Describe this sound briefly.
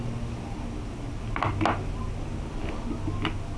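Brass 9mm cartridges clinking against each other and against a clear plastic ammunition box as they are handled.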